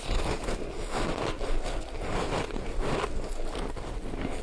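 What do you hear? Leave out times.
Frozen shaved ice being bitten and chewed close to a clip-on microphone.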